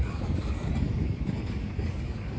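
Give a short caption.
Freight train of tank cars rolling past: a steady rumble of steel wheels on rail.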